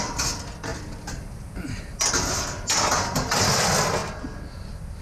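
Metal bunk bed frame clanking and scraping as it is handled: a sharp clatter at the start, then loud scraping bursts from about two to four seconds in. Underneath, a vehicle engine idles steadily.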